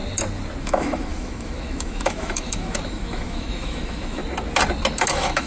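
Light metallic clicks and clinks of two 10 mm wrenches on the starter-motor nuts of a scooter. There are scattered single clicks, then a quick run of clicks near the end.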